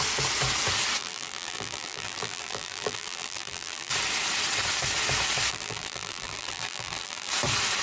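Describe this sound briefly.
Burger patties and crumbled seasoned ground meat sizzling in a nonstick frying pan on a portable camp stove: a steady frying hiss. A spatula scrapes and taps the pan now and then.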